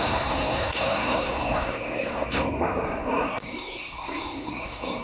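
A murukku deep-frying in hot oil in a kadai: a steady sizzle and bubbling, the sign that it is still cooking. There is a sharp click about a second in and a smaller one a little later. The sizzle then drops away in steps and is nearly gone by the end, as the bubbling dies down and the murukku cooks through.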